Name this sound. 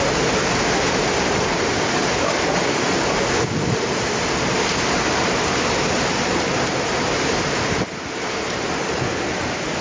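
rainstorm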